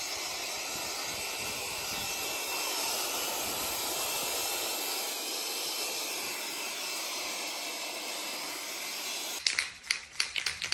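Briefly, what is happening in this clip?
Ryobi pressure washer spraying water onto a bare cast-iron engine block, a steady hiss of spray.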